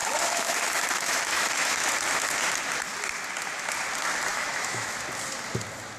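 A group of people applauding, the clapping dying away gradually.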